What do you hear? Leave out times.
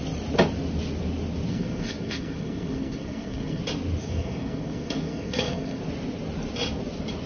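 Metal tongs clicking against a wire grill grate while hotdogs are turned and lifted off over charcoal, with scattered light clicks over a faint steady sizzle.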